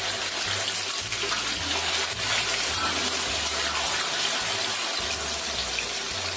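Pieces of tofu deep-frying in hot oil over medium heat: a steady sizzle with small crackles and spits.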